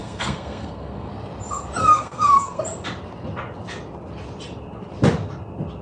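A dog whimpering: a few short, high whines a little over a second in, with a sharp knock before them and another near the end.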